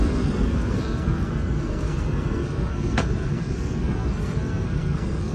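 Steady low rumble inside the cabin of an Airbus A350-900 airliner, with one light click about three seconds in.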